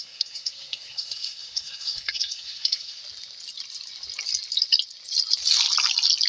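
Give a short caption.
Pieces of dough deep-frying in hot oil in an aluminium kadai, sizzling and crackling with many small pops.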